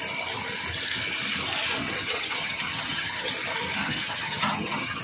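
Kofta curry simmering in a karahi over a gas burner: a steady hiss of bubbling gravy.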